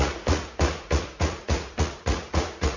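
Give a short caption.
Repeated hammer blows driving a new wear ring into a Sea-Doo 787 jet pump housing: a few strikes, a short pause.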